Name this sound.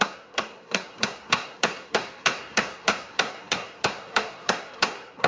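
power hammer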